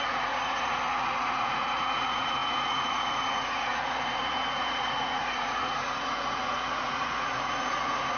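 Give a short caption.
Handheld heat gun running steadily, its fan blowing hot air over wet epoxy resin to pop surface air bubbles, with a thin high whine over the rush of air.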